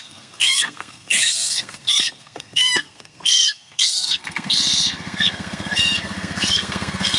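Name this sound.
monkey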